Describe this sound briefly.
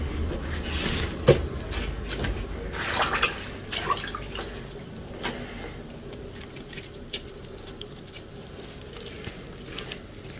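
Dry corn husks rustling and crackling as a ball of Ga kenkey corn dough is wrapped in them by hand, with soft squishes of the wet dough.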